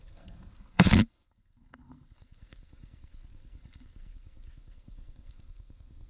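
Wind rumbling on the camera microphone, broken by one loud knock about a second in. After a short drop-out the rumble returns with a fast, even flutter.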